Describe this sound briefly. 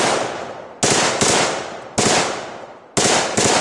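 Bushmaster AR-15 rifle firing 5.56 rounds: some thirty sharp shots in quick, uneven succession, each trailing off in a long echo.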